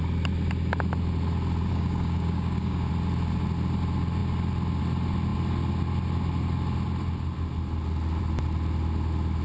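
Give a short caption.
Cessna 172's piston engine and propeller droning steadily in flight.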